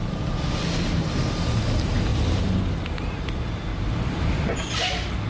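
Fire truck diesel engines running steadily with a deep rumble, with a short hiss about four and a half seconds in.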